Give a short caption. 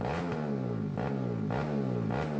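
Jupiter 200cc single-cylinder four-stroke motorcycle engine revved in quick throttle blips, each a sudden jump in revs that slides back down, with several bigger revs along the way.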